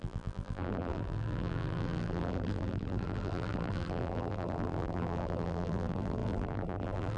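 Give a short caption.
Royal Enfield Classic 350's single-cylinder engine idling with an even beat.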